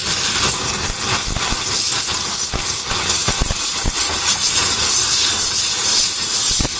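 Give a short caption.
Gas torch flame hissing as it heats a bent chassis frame member to a glow.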